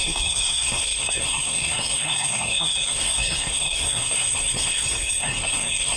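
Horses' hooves clip-clopping on an asphalt street as several ridden horses walk past, a quick irregular patter of hoof strikes. A steady high-pitched buzz runs underneath throughout.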